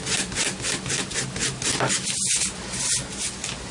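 Spatula rubbing back and forth over the flesh side of vegetable-tanned leather, spreading and smoothing Tokonole into the fibres: quick scraping strokes, about four a second.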